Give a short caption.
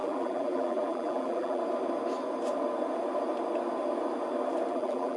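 Homemade two-burner gas forge running with a steady rushing burner noise, with a few faint clicks of metal.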